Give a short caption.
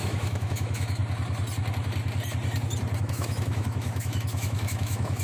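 Polaris side-by-side's engine running at a steady, unchanging speed on a rutted dirt track, with scattered knocks and rattles from the bumpy ride.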